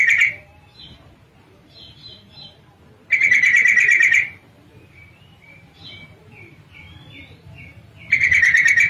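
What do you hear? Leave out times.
Female yellow-vented bulbul (trucukan) calling.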